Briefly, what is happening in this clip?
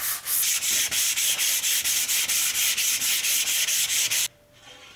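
Sandpaper rubbed by hand quickly back and forth along the grain of a maple-veneer skateboard deck, an even rasping rhythm.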